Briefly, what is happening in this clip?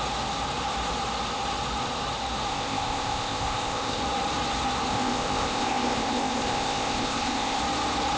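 A machine or motor running with a loud, steady drone and a constant whine.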